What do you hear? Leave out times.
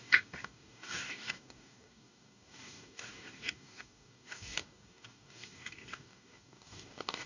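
Pages of a glossy photo book being turned by hand: a string of short papery swishes and rustles at irregular intervals.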